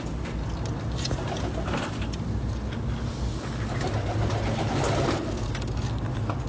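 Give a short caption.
Domestic pigeons cooing repeatedly.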